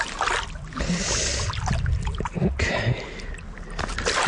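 Water splashing and sloshing in irregular bursts as a hooked rainbow trout thrashes in a landing net at the surface. The loudest splashes come near the end.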